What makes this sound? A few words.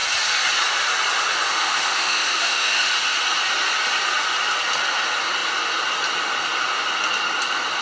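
pouring water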